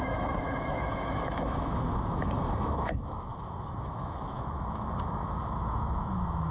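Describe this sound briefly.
Wind rush and road noise from a moving 1000-watt electric bike.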